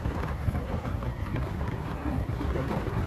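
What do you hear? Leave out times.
A moving train heard from an open carriage window.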